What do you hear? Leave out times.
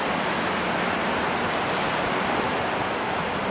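Steady road traffic noise mixed with wind on the microphone.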